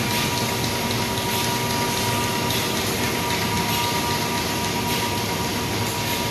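Presstek Dimension 225 computer-to-plate unit running: a steady machine hum with a thin, constant whine and a few faint ticks.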